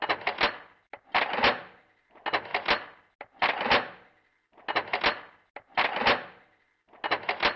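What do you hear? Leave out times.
Lever-action rifle being cycled over and over.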